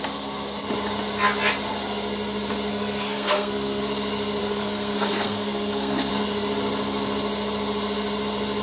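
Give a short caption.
Electric woodworking machinery running with a steady motor hum.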